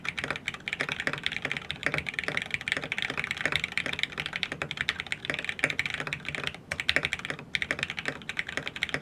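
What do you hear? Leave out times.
Continuous fast typing on a Geonworks Frog TKL mechanical keyboard with lubed Cherry MX Black Hyperglide linear switches, an aluminium plate and XMI Cadet keycaps: a dense, unbroken stream of key strokes.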